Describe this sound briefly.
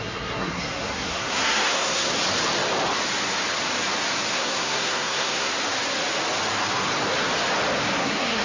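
F/A-18 Super Hornet jet engines running at high power for catapult launches from a carrier flight deck: a loud, steady rushing noise.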